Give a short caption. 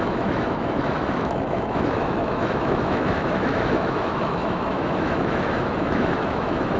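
Steady rushing wind noise on the microphone of a camera riding on a moving e-bike.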